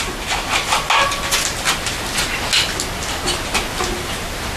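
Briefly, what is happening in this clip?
Irregular sharp clicks and snaps of a clincher road-bike tyre being worked onto the wheel rim by hand with a tyre lever, the bead and lever knocking against the rim.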